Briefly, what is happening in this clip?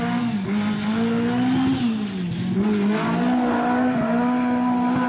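Classic Škoda rally coupé at racing speed.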